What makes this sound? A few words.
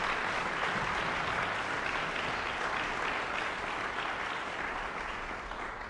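audience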